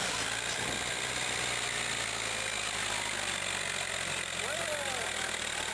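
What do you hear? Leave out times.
Engine of a small homemade trial tractor running under load as it crawls through deep mud.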